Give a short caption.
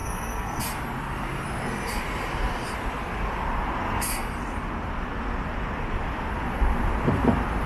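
Steady traffic noise from a busy multi-lane city road.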